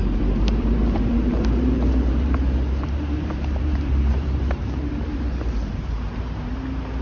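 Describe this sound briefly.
Road traffic.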